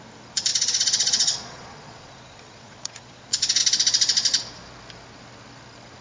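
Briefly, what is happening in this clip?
Bull-headed shrike giving its harsh, high-pitched threat call.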